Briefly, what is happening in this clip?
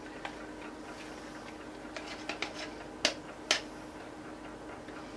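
A few sharp, irregular clicks and taps from plastic containers being handled while thick soap batter is poured, over a faint steady hum.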